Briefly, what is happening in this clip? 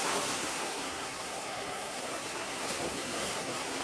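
Small surf waves breaking and washing up a sandy beach in a continuous rush that swells and eases.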